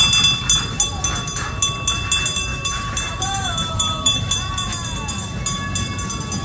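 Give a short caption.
Trackless tourist road train driving past along the street, its bell ringing in rapid repeated strokes over a low running rumble.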